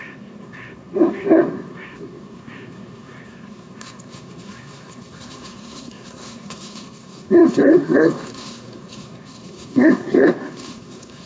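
Pyrenean mastiff puppies barking in rough play: a pair of barks about one and a half seconds in, a quick run of four about seven and a half seconds in, and another pair about ten and a half seconds in.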